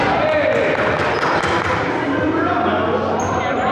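Basketball game sound in a gymnasium: the ball bouncing on the hardwood court, with players' voices carrying through the hall.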